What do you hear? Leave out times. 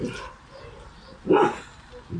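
A dog barking in the background.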